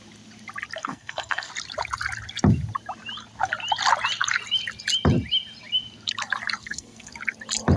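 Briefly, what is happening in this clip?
Kayak paddle blades dipping into calm water and pulling through, with irregular splashes and water dripping and trickling off the blades between strokes.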